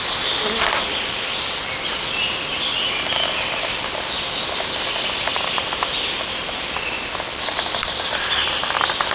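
Summer forest ambience: a steady hiss with faint high chirps scattered through it, broken by a few sharp clicks and crackles. The loudest single click comes about seven and a half seconds in, with a small cluster just after.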